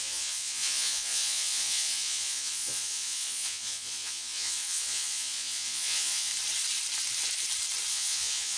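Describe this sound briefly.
Potatoes frying in oil in a pan, sizzling steadily, with occasional clicks of a utensil stirring them.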